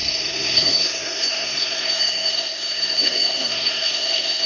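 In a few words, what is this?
electric blower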